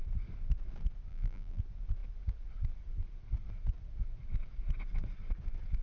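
Mountain bike rolling fast over a rough dirt and rock trail: a steady low rumble with quick, irregular thuds as the wheels and frame take the bumps, heard through the bike-borne camera.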